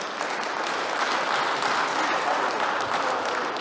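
An audience applauding: a steady, dense patter of many hands clapping.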